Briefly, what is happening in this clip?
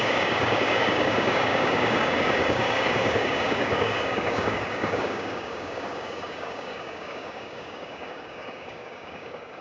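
A freight train hauled by double-headed EF64 electric locomotives passing at speed.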